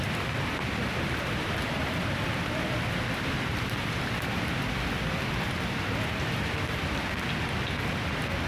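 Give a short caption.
Heavy rain pouring steadily onto paving and foliage, with a few sharp drips hitting nearby.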